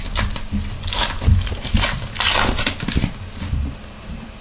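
Silver foil wrapper of a Topps Finest soccer card pack crinkling in the hands as it is pulled open: a run of crackles, loudest about two and a half seconds in.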